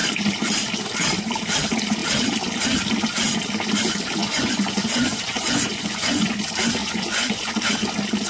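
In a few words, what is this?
knife scraping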